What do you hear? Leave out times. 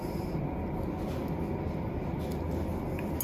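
Steady low room hum with one or two faint clicks.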